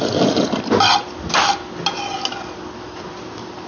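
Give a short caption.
Someone slurping broth from a tipped ceramic bowl, in noisy bursts, with chopsticks clicking and scraping against the bowl.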